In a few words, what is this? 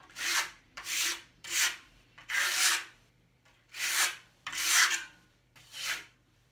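hand rubbing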